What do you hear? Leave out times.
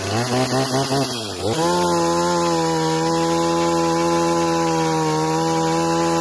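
Husqvarna 450 Rancher chainsaw with a 50 cc two-stroke engine, revved a few times.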